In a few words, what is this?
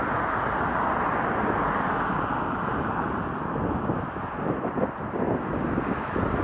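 wind noise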